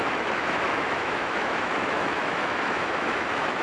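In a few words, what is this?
wind noise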